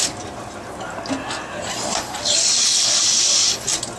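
Brine being pumped through a plastic tube into a whole pig's front leg: a sharp click about two seconds in, then a hissing, watery rush lasting about a second.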